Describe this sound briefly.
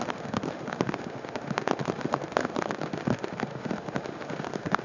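Heavy rain falling and pattering on surfaces close by.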